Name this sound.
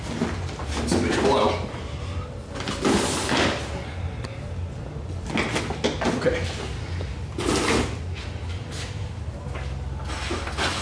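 cardboard box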